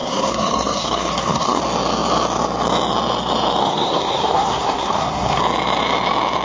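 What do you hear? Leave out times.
Stick-welding arc of a 1/8-inch 5P+ (E6010) electrode at about 100 amps running steadily as it finishes the root pass on a pipe threadolet, over a steady low hum.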